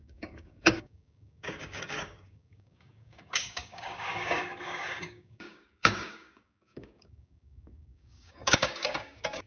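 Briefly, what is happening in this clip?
Clicks, knocks and scraping of a steel Tonka toy wrecker being taken apart by hand.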